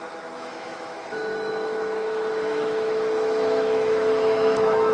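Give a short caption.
Electric pressure washer running, a steady hum made of several tones.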